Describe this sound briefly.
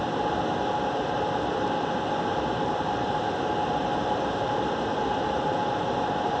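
Steady fan-like hum and hiss of room background noise, with a constant whine just under 1 kHz that does not change.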